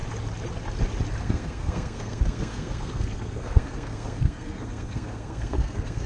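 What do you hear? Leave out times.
Water rushing and splashing along the hull of a WindRider 16 trimaran under sail, with wind buffeting the microphone in uneven low thumps.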